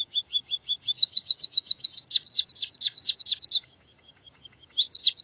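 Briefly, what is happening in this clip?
White-headed munia singing.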